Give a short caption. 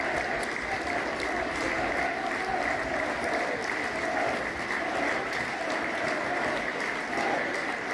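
Football supporters in the stand applauding the players after the match: dense, steady clapping from many hands.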